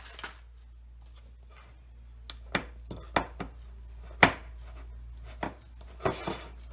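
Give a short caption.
Foil-lined cream cheese wrapper crinkling and tearing as it is peeled off the block, in a run of sharp crackles.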